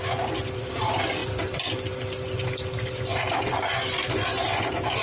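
Metal spatula stirring and scraping thick masala gravy around a steel kadai, with a sharp clink of metal on the pan about two seconds in. A steady low hum runs underneath.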